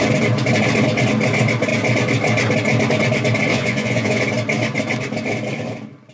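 1966 Chevelle Super Sport's V8 engine running steadily, fading out and cutting to silence near the end.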